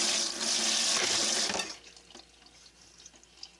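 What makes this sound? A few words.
water tap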